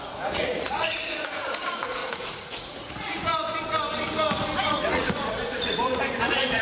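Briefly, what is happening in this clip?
A basketball bouncing as it is dribbled and passed on a wooden gym floor, amid players' voices calling out during play.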